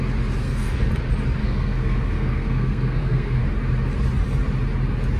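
Steady low rumble of motorway traffic with a constant low hum underneath; a short, loud low thump near the end.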